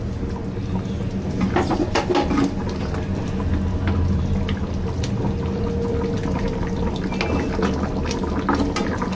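Chicken curry gravy simmering in a steel wok over a steady low hum, with a metal spoon clinking and scraping against the pan, sharpest in a few knocks about one to two seconds in and lighter again near the end.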